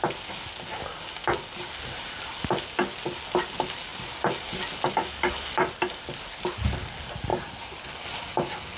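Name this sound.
frying onions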